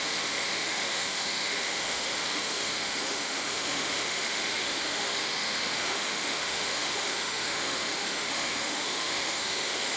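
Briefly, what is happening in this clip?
Boeing 777's two turbofan engines at takeoff power as the jet rolls and climbs away: a steady, loud jet engine noise with no breaks.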